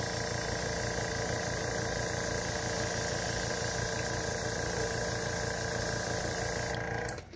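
Iwata airbrush spraying paint onto a crankbait, a steady hiss of air, with a steady motor hum beneath it; the hiss cuts off about seven seconds in and the hum stops a moment later.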